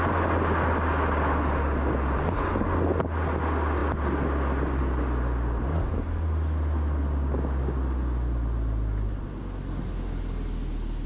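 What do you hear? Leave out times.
VW Golf 8 R's turbocharged 2.0-litre four-cylinder heard at its Akrapovič exhaust tailpipes while driving in Normal mode.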